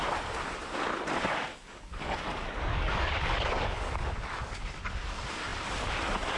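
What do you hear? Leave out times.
Wind buffeting the camera's microphone at skiing speed, with skis hissing and scraping over snow in swells that come and go with the turns.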